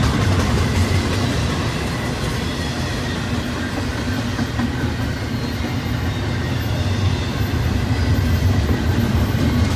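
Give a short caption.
Intermodal freight train's cars rolling past, a steady rumble of wheels on rail with rapid clicking, swelling and easing slightly as the cars go by.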